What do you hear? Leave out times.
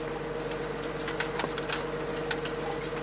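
Tractor engine running steadily under load as it tows a plastic mulch layer, with a few light clicks and rattles from the implement.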